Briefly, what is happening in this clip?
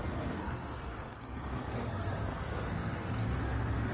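Road traffic.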